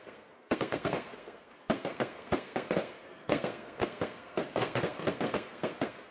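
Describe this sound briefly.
Fireworks display: aerial shells bursting one after another with many bangs close together and dense crackling between them, the volleys picking up in waves.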